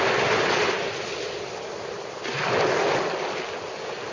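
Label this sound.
sea waves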